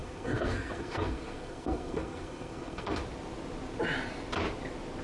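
Scattered metallic clicks and knocks as a long wrench bar works the retaining nut on a snowmobile primary drive clutch, with two brief squeaky scrapes, one near the start and one about three and a half seconds in.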